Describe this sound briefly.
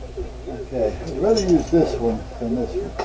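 Small metal hardware clinking and rattling as parts are picked through by hand.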